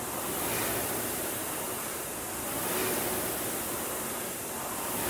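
Concept2 indoor rowing machine's air-resistance flywheel fan whooshing, swelling with each drive stroke a little over two seconds apart.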